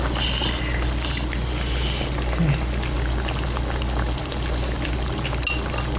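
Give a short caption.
Pot of kimchi jjigae with ramen noodles bubbling steadily at a simmer, with faint small ticks of utensils.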